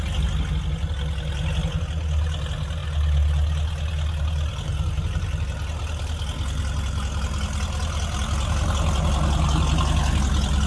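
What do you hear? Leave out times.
Off-road vehicle engine running at low speed as a rock-crawling recovery rig tows a disabled Jeep Wrangler up bare rock.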